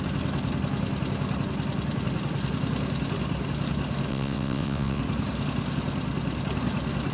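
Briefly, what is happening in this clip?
Engine of a drum concrete mixer running steadily, turning the mixing drum.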